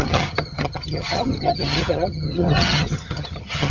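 Wordless gasps and strained vocal sounds from people in a boat while a big largemouth bass is being fought on a bent spinning rod. A low steady rumble runs underneath, and a thin high whine holds through the middle.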